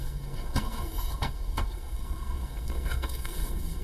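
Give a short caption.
Scattered clicks and knocks as the Atari 1050 drive's circuit board is handled, turned over and set down on the workbench, over a low steady hum.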